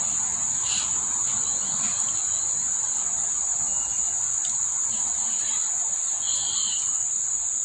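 An insect chorus of crickets or similar insects: one steady, high-pitched trill with no change in pitch. Two faint, brief sounds come about half a second in and near the end.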